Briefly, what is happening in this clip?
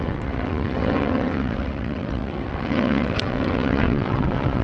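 Propeller engines of several World War One replica biplanes running overhead, overlapping and gliding up and down in pitch as the aircraft manoeuvre and pass.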